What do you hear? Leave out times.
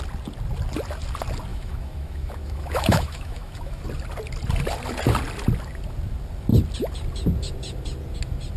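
A fishing kayak on calm water, with a steady low rumble from water against the hull, while the paddler fights a hooked fish.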